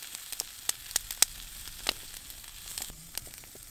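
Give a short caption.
Ground moose meat sizzling as it fries in a metal skillet over a campfire, with a utensil clicking and scraping against the pan as the meat is stirred.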